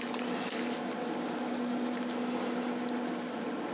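A steady mechanical hum carrying a faint held tone, with a few light clicks and taps as a small plastic hour meter is handled and pressed onto a generator's plastic housing.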